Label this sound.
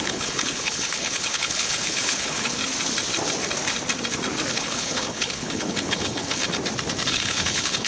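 skis on snow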